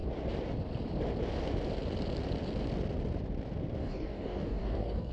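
Loud, steady wind buffeting a GoPro's microphone: the rush of air past the camera during a paraglider flight, a low rumble without breaks.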